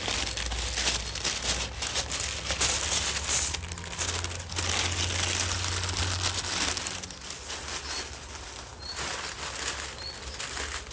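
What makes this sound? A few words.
gas torch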